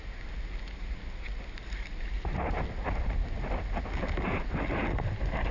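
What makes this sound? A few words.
rustling leaves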